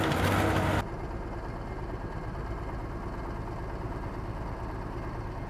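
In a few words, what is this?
tracked vehicle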